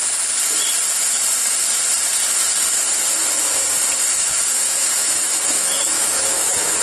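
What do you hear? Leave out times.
Steam cleaner giving off a steady hiss after its full blast has stopped, with faint scrubbing of a detailing brush on the engine's plastic and metal parts.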